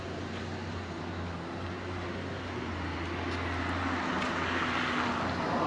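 A motor vehicle's engine running, growing gradually louder, with its pitch starting to rise near the end as it revs up.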